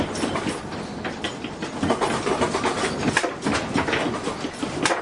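A house shaking in an earthquake: walls, shelves and household objects rattling and clattering in a dense run of irregular knocks and clicks.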